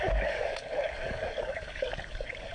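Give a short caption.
Pool water splashing, bubbling and gurgling around an action camera held under the surface, the sound muffled as heard underwater.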